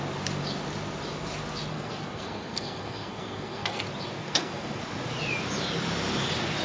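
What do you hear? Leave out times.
Street-food stall cooking.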